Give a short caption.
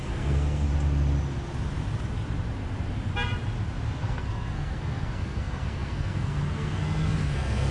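City street traffic: cars driving past, with tyre hiss swelling as one goes by and a steady low rumble underneath.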